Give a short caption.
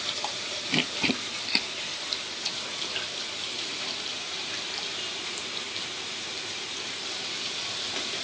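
Water spraying steadily from a pull-out kitchen faucet's spray head into a bowl in a stainless-steel sink as a raccoon handles it, a continuous hiss.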